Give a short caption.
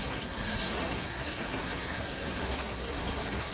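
Freight train of tank cars rolling past at close range: wheels clicking steadily over the rail joints, with high squealing from the wheels on the rails over the rumble.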